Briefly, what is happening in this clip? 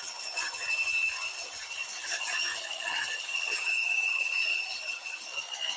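A power tool's motor running with a steady high-pitched whine over a rough cutting noise, taking material off a part of a DeWalt DCS573 circular saw to bring it back in line.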